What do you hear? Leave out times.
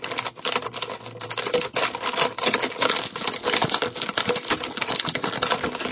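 Paper and plastic package wrapping torn and pulled off by hand: dense, irregular crinkling and rustling.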